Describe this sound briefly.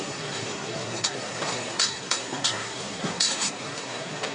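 Scallion pancakes frying at a street-food stall.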